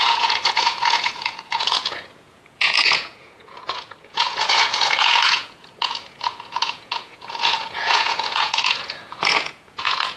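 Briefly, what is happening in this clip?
Hard sweets being crushed in a plastic cup: irregular bursts of gritty crunching and scraping with short pauses, and a sharp click or tap later on.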